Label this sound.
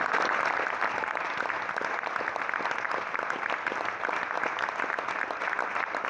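audience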